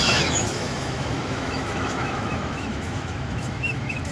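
Steady outdoor traffic noise from a city road. Near the end a small bird chirps repeatedly, about three short high chirps a second.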